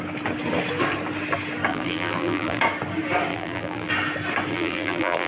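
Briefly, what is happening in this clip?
Metal spatula clicking and scraping on a flat griddle (tawa) as buttered pav buns are pressed and turned, with a light sizzle of the butter beneath. A handful of sharp clicks.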